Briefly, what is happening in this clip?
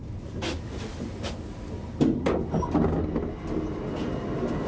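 1972 Kone Asea Graham inclined elevator cab running.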